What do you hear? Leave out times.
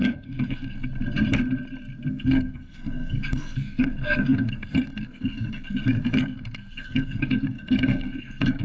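Irregular knocks and clanks on a metal flagpole as a climber works his way up it, over a steady low rumble and a faint steady high tone.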